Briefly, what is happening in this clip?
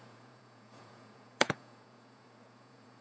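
Computer mouse clicks.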